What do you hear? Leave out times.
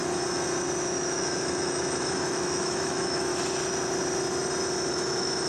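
Hydraulic power unit of a Selco 72-inch high-density downstroke baler running with a steady hum and whine.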